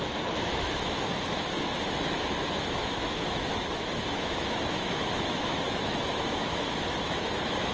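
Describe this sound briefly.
Mountain waterfall: water pouring down a high rock face and over boulders, a steady, unbroken rush of falling water.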